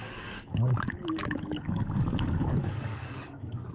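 Scuba diver breathing underwater through a regulator: a hissing inhale at the start and again about three seconds in, with a long spell of gurgling exhaust bubbles between them.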